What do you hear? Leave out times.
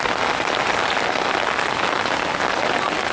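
Heavy downpour of rain, a steady hiss thick with many separate drops striking close by.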